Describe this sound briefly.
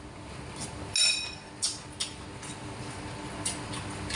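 Spoon clinking and scraping against a ceramic bowl as food is scooped up: a series of sharp separate clinks.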